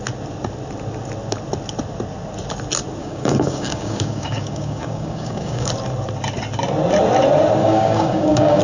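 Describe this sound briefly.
Small plastic clicks and knocks from hands handling an RC buggy, with two sharper knocks.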